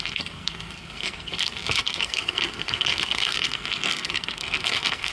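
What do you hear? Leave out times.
Rustling and crinkling with many light clicks and taps from hands handling a plastic sunglass frame and its replacement lens.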